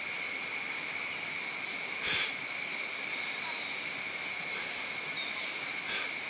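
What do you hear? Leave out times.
Rainforest creek ambience: the steady rush of water running over rocks, under a constant high insect drone.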